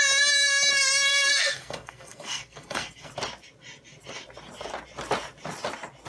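A baby's long, high, wavering squeal lasting about two seconds and cutting off suddenly, followed by irregular light tapping and clattering of the activity centre's plastic toys.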